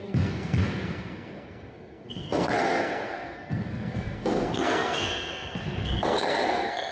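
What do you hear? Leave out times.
Squash rally.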